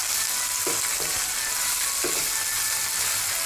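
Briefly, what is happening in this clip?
Onions, tomatoes, ginger and garlic sizzling as they sauté in oil in a frying pan, stirred with a silicone spatula that scrapes the pan a few times.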